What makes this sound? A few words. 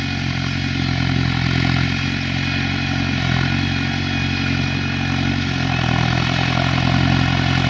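tractor engine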